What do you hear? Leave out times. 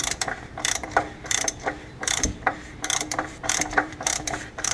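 Socket ratchet clicking in quick runs as it is swung back and forth, tightening the cap of a cartridge-type oil filter housing.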